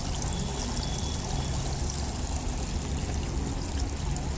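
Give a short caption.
Water steadily trickling and pouring into a koi pond: a continuous hiss with a low rumble beneath it.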